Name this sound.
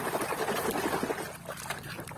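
water splashing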